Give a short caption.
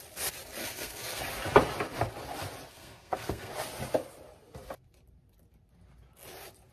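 Noisy rubbing and scraping of objects being handled, with scattered sharp clicks.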